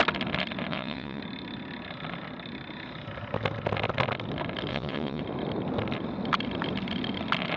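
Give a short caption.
Rolling road noise picked up by a vehicle-mounted action camera moving slowly along city streets.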